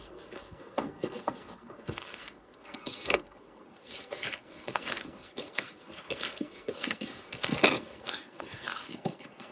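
Knife cutting bread dough on an oilcloth-covered table, with soft thuds and irregular taps as the dough pieces are pressed and shaped by hand, and one sharper knock near the end.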